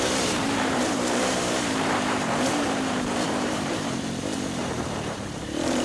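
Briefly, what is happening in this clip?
Dirt bike engine heard from on board while riding a motocross track, revving up and dropping back again and again as the throttle opens and closes.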